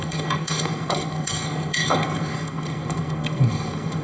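Eating utensils clinking against dishes on a table: about five sharp clinks in the first two seconds, over a steady low hum.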